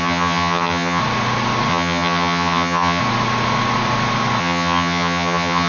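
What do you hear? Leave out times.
Steady hiss of a glassworking torch flame over a constant hum.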